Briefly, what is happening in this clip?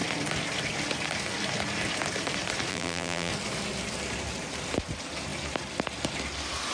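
Heavy monsoon rain falling as a steady hiss.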